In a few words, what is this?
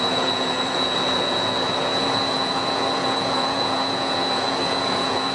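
food processor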